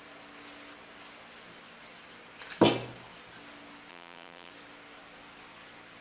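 A single sharp knock of wood on the workbench, about two and a half seconds in, that rings briefly, over a faint steady hum.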